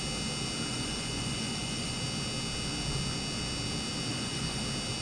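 Steady room tone: an even hiss with a faint electrical hum and several thin, steady high-pitched whines, with no distinct event.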